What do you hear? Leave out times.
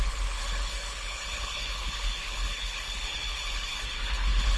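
Onboard sound of an indoor go-kart at speed: its motor runs at a steady high pitch over a low rumble from the track.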